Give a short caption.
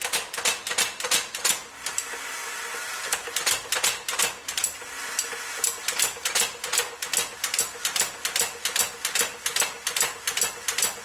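Power hammer striking a glowing steel bar between its dies in fast, repeated blows, with a steady hum underneath.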